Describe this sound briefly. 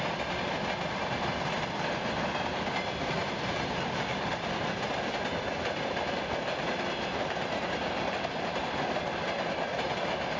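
Freight train of open-top gondola wagons rumbling past at close range: a loud, steady noise of the wagons' wheels running over the rails.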